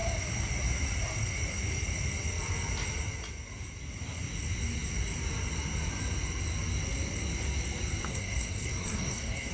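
Insects chirping in a steady, high-pitched chorus with a fast, even pulse, over a low rumble.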